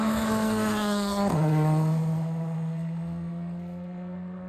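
Rally car engine at high, steady revs, passing by; its note drops sharply about a second in, then holds lower and drops again near the end.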